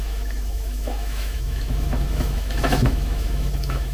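Metal spoon scooping soft, kefir-soaked cereal flakes from a bowl: faint soft scrapes and ticks, with one brief louder clink about two and a half seconds in, over a low steady hum.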